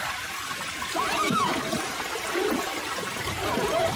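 Creek water trickling steadily, with one brief, louder sound about one and a half seconds in.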